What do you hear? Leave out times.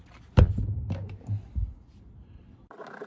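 Metal car door handle being handled and rubbed in a cloth towel.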